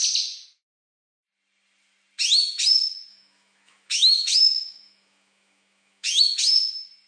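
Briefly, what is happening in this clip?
Female blue-masked leafbird (cucak kinoi) calling.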